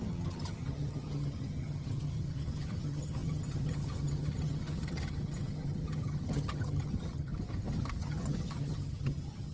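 Road and engine noise heard inside a moving car's cabin: a steady low rumble with scattered small clicks and knocks.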